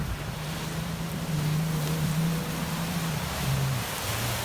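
Off-road SUV engine running hard under load, a steady drone that drops in pitch about three and a half seconds in, over the rushing splash of water pushed aside by the vehicle and wind buffeting the microphone.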